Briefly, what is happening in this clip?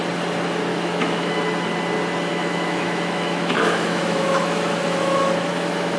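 Automated gantry assembly robot moving its head between fixtures over a steady fan hum.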